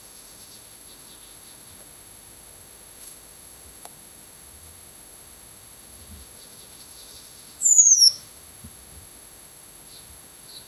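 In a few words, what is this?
red-winged blackbird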